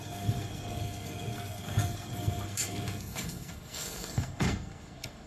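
Front-loading washing machine running mid-wash: a steady motor hum with a regular light knock about twice a second. The hum and whine stop a little past halfway, and a single sharp click comes near the end.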